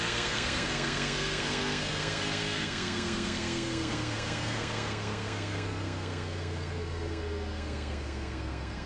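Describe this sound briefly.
Ford Maverick's 427 V8 heard from inside the cabin.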